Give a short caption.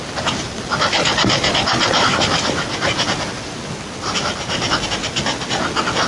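Coloured pencil shading on paper.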